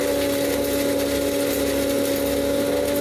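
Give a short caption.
Belt-driven grain grinder (atta chakki) running with a steady hum while maize kernels are fed in and ground.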